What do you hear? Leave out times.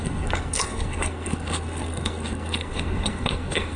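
A person chewing a mouthful of toasted sandwich close to the microphone: irregular wet mouth smacks, clicks and soft crunches. A steady low hum runs underneath.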